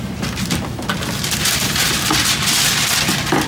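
Tissue wrapping paper and plastic packaging rustling and crinkling as hands pull it back inside a shoe box. The rustling grows busier after about a second and a half, with a few light taps and clicks in between.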